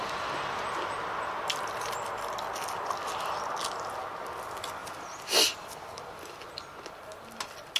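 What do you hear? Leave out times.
Chewing and crunching while eating raw green vegetables and sticky rice with spicy raw beef salad, with irregular sharp crunches and mouth clicks, a few much louder than the rest.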